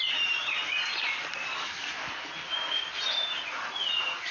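Small birds chirping in short, quick sweeping notes: a burst right at the start, a few scattered chirps, then more chirping from about three seconds in.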